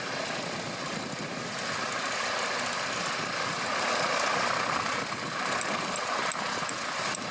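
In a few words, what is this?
light aircraft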